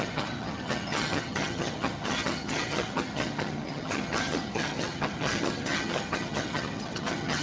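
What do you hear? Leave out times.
Bogie tank wagons of a freight train rolling past close by, with a continuous steady clatter of wheels and quick clicks as they cross the rail joints.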